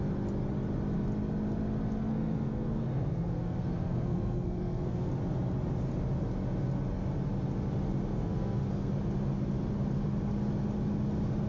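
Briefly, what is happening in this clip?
A SEAT Leon accelerating flat out at very high motorway speed, heard from inside the cabin. The engine note climbs slowly and steadily while wind and tyre rush grows until it largely covers the engine.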